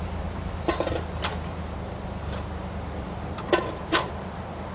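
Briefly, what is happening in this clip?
Metal chimney-cap and aluminium liner fittings knocking and clinking as they are handled and pushed together.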